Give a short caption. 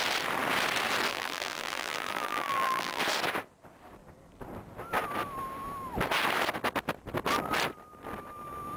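Wind rushing over the microphone of a riding camera on the SheiKra dive coaster, with a rider's long, held cries.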